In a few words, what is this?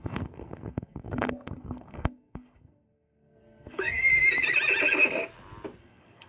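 dog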